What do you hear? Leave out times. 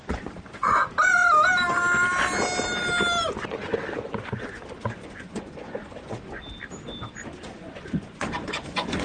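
Chickens clucking.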